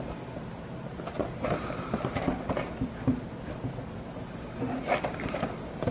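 A plastic blister pack on a card-backed toy package being handled and turned over in the hands: clusters of crackling and clicks, about one and a half seconds in and again about five seconds in.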